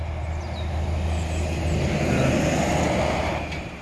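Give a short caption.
A road vehicle passing.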